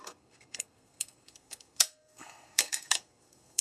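Sharp metallic clicks and clacks, about half a dozen spread over a few seconds, as Vise-Grip sheet-metal pliers are clamped onto an LED par can's bent metal mounting bracket to bend it straight. The loudest click comes about halfway through and is followed by a short faint ring.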